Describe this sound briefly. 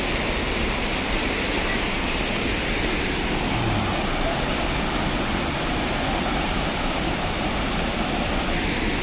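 Steady rushing of Athirappilly Falls, a large waterfall, an even unbroken water noise.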